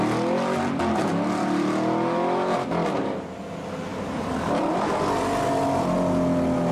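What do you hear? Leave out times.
Supercar engines revving hard and accelerating away in several separate clips, the engine pitch climbing and falling with each rev and gear change.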